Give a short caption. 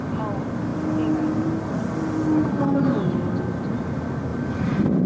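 Electric motor and propeller of a radio-control aerobatic plane in flight, the drone wavering up and down in pitch as the throttle changes.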